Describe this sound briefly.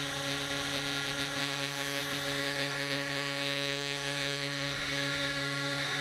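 Model rescue air boat's shrouded propeller and motor running at a steady speed, heard from the camera mounted on the boat: an even hum with a whine above it, with water and wind hiss underneath.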